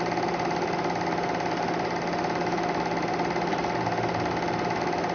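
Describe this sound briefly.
Super 8 film projector running: a steady mechanical whir of the motor and film transport, unchanging in pitch and level.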